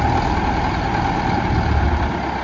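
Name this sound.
wheel loader engine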